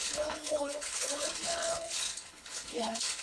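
A voice speaking a few soft words close to the microphone, ending with a short "yeah", with a few small clicks and rustles mixed in.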